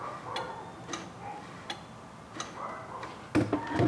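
A few faint, irregular clicks from the electric hot plate's rotary thermostat control knob being turned and handled.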